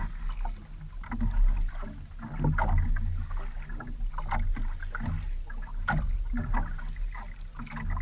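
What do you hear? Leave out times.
Water lapping and knocking against the hull and bamboo outrigger of a small outrigger boat rocking on the sea, a low rumble broken by irregular knocks and splashes.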